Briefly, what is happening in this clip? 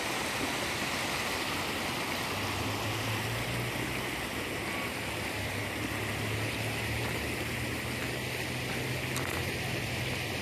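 Steady rushing of muddy rain runoff flowing over rocks in a stream bed that had been dry before three days of rain, with a few brief clicks.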